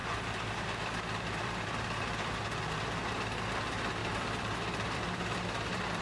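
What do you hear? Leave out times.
Heavy diesel-powered sand screening and washing plant machinery running at a constant speed, a steady low hum under a wide mechanical rumble.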